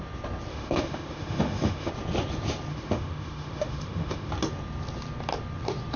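Light, irregular clicks and taps of trading cards and their packaging being handled, the sharpest about a second in, over a faint steady high-pitched whine.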